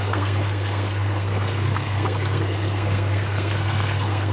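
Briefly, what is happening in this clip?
Spice masala sizzling steadily in hot oil in a karahi as it is fried down (bhuna), over a steady low hum.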